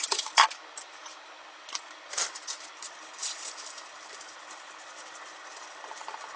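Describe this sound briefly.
Plastic cling film crinkling and rustling as hands squeeze ground beef wrapped in it into a block.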